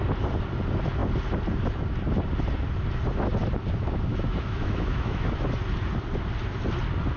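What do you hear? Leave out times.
Honda Super Cub C125's single-cylinder four-stroke engine and exhaust running steadily at a low cruising speed, mixed with steady wind noise on the microphone.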